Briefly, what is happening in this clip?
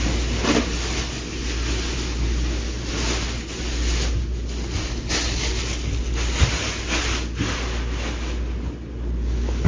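Steady low hum and hiss of room noise, with scattered soft rustles and light knocks of handling.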